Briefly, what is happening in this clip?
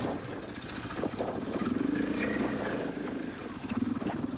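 KTM EXC-F 500 single-cylinder four-stroke dirt bike engine running under way off road, its revs rising and falling repeatedly with the throttle, with occasional sharp knocks.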